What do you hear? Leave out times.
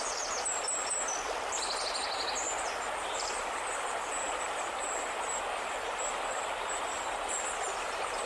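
Small birds singing outdoors.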